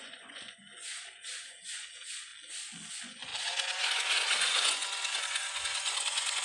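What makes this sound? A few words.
toy sewing machine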